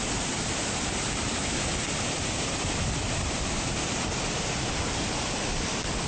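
Steady rushing of a shallow stream running over rocks.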